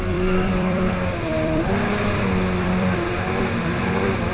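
Kawasaki 550 jet ski's two-stroke engine running at speed, its pitch wavering up and down, over a steady rush of water spray and wind.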